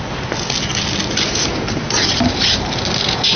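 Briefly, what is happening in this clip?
Scissors snipping through kinesiology tape and its paper backing: a run of short, crisp cuts at uneven intervals as the strip's corners are rounded off.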